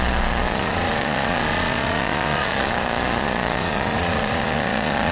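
Car engine running under way, its pitch climbing slowly as it accelerates, with a brief dip in pitch about halfway through.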